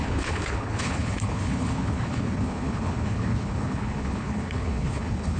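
A few light clicks and rustles from a handheld phone being moved about, over a steady low outdoor rumble.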